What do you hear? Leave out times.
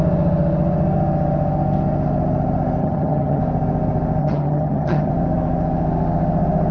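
Steady hum of workshop machinery, a motor running with several held tones and a few faint clicks and knocks.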